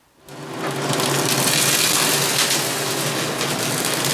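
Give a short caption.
Small dried anchovies frying in hot oil in a pan.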